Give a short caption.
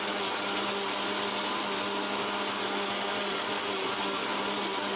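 Orpat 1600-watt steel-bush blender with a copper motor, rated 22,000 rpm, running steadily and grinding ginger with a little water into paste.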